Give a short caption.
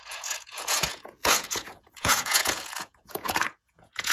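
Scattered light clicks and taps as soft clay hearts are set down among beads and glitter in a plastic tray.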